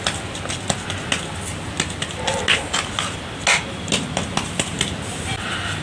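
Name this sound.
dough patting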